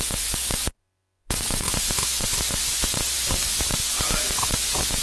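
Electrical hum and hiss from a live sound-system feed, cutting in and out repeatedly, with scattered faint clicks. The signal drops out completely for about half a second near the start.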